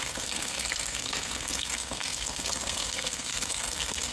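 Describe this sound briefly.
Eggplant omelette frying in hot oil in a pan, a steady sizzle.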